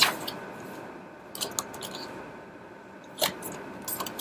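Pages of a paper photo book being flipped by hand: a few short, soft paper flicks and rustles, the clearest just after the start and about three and a half seconds in.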